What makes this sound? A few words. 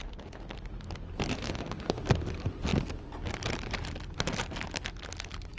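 plastic pouch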